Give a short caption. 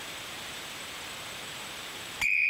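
Steady stadium crowd noise.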